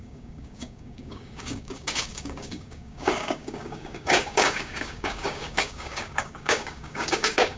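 Trading cards and plastic card holders being handled on a table: faint rustling, then irregular clicks, taps and crackles, busier from about three seconds in.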